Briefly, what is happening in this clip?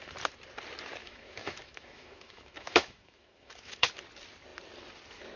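Footsteps on dry leaves and twigs: irregular crunches and snaps.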